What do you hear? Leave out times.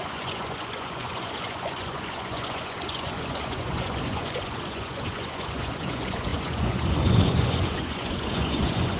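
River water running steadily over a gravel and boulder bed, a gentle, even rush.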